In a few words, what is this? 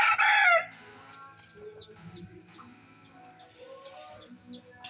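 rooster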